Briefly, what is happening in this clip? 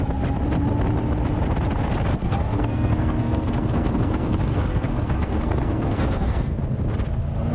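Jet boat engine running at speed, its pitch rising and falling several times as the throttle is worked, over the rush of water and wind buffeting the microphone.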